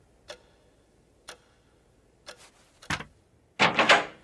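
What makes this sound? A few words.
clock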